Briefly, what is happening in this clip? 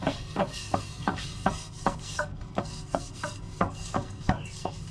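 A wooden pestle knocks in a mortar, pounding roasted eggplant.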